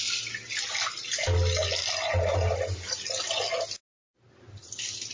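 Kitchen tap running into a pressure cooker while split moong dal is rubbed and swished by hand in the water, rinsing the dal. The sound drops out for about half a second just after three and a half seconds in, then the rinse water is poured out, splashing into the steel sink.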